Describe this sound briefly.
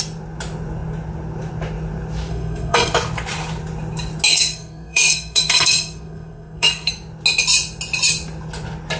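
A metal fork scraping and clinking against a plate as shredded carrots are pushed off it into a stockpot.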